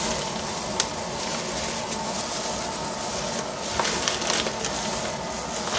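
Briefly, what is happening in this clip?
Gloved hands tossing and squeezing rice paper salad in a foil pan: a continuous crinkling rustle of thin plastic gloves and dry shredded rice paper, with scattered sharper crackles and clicks.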